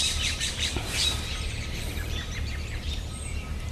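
Small birds chirping and calling, with a quick run of rapid high chatter in the first second or so and a few thin chirps later, over a steady low rumble.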